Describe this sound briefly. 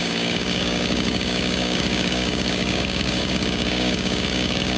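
Stihl two-stroke chainsaw idling steadily while its carburettor idle and low-speed screws are being adjusted to cure a lean-running condition.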